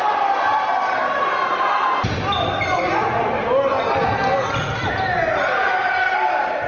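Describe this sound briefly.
The live sound of a basketball game in a large gym: many overlapping voices of players and spectators, with a basketball being dribbled on the hardwood.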